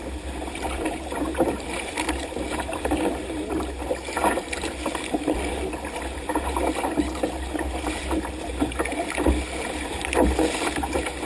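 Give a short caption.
Sea kayak hull moving through choppy water: steady, muffled splashing and slapping of small waves against the hull over a low rumble, with a few sharper knocks.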